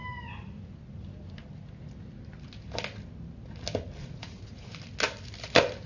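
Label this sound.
rooster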